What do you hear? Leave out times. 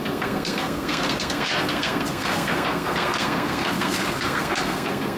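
A stiff paper document rustling and crackling as it is folded and handled, with scattered sharp clicks over a steady low room noise.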